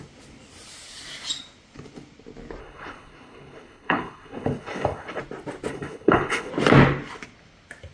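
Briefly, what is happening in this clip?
Unboxing a tablet: plastic wrapping and paper rustling, crinkling and tearing, with scattered knocks of the cardboard box and tablet being handled.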